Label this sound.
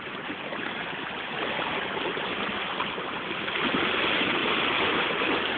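water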